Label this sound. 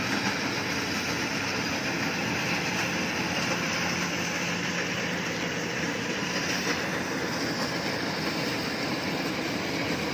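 combine harvester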